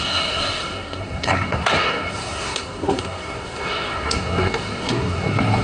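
Scattered metallic clicks and knocks of hand tools and bolts as the rear transmission mount's bolt is started, the sharpest knock about two seconds in.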